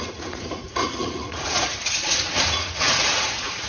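Handling noises at a table: crisp rolled wafer cookies and a plastic bag knocked and rustled against a plate, a few sharp clicks then irregular rustling.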